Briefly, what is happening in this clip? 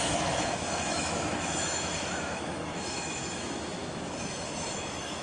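CSX diesel freight locomotives rolling through a curve, engines running under a steady rumble.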